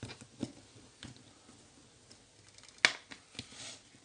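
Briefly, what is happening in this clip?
Hands working a piece of leather and small metal snap hardware on a work table: quiet rubbing and scraping with scattered sharp clicks and taps.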